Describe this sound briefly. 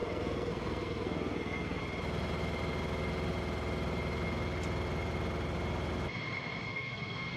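Flight-line machinery noise: steady engine hum and running ground equipment.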